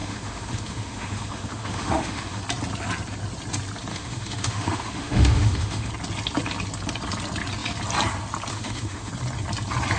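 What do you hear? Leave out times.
Chicken stew simmering in a pot, bubbling steadily with small scattered clicks.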